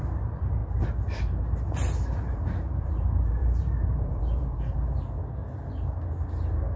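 Outdoor yard ambience: a steady low hum with a few faint, brief rustles.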